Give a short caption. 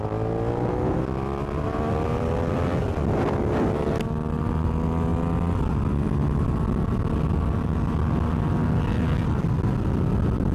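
Suzuki SV650 V-twin motorcycle running at highway speed under heavy wind rumble on the microphone.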